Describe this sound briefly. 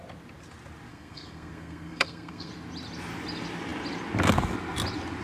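Wires and a plastic wiring connector being handled behind a car's dashboard: scattered small clicks and rustling.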